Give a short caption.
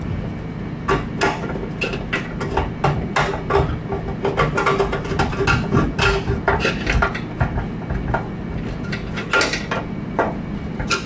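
Screwdriver and metal lamp-fixture parts clicking and clinking irregularly as the housing and yoke of a stage light are worked on by hand.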